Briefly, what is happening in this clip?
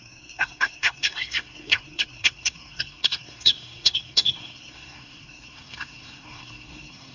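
Infant macaque crying in clusters of short, high squeaks, several times, over a steady high drone.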